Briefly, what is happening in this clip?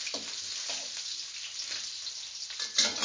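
Ginger frying in hot oil in a stainless steel wok, with a metal spatula scraping and clattering against the pan.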